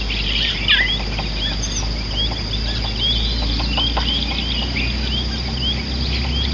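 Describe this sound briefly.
Wild birds chirping and calling in many short notes, over a steady high whine.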